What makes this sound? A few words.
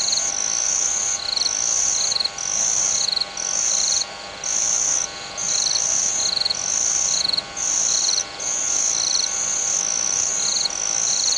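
cricket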